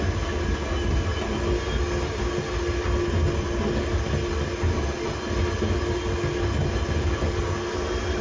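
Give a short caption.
Electric hand mixer with dough hooks running steadily, kneading minced meat in a plastic bowl, with a steady motor whine.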